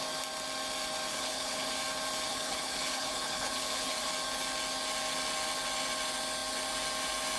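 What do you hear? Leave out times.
TIG welding arc on mild steel at about 100 amps: a steady hiss over a constant hum.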